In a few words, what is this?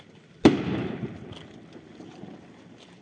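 firework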